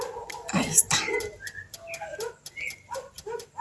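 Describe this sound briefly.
Light clicks and taps of plastic bottle caps being handled and fitted onto a flexible plastic branch, under faint background voices.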